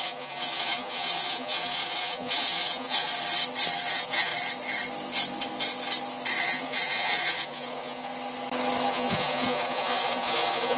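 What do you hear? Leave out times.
Wood lathe spinning a log blank while a hand-held turning tool cuts into it, with the lathe motor's steady hum underneath.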